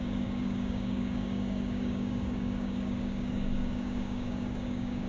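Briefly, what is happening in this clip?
Doha Metro train heard from inside its cabin while running through a tunnel: a steady hum of a few close tones over a low rumble of wheels on rail.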